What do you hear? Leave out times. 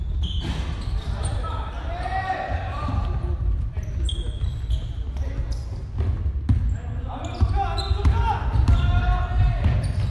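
A basketball bouncing on a gym floor during play, with players' voices calling out, echoing in a large hall.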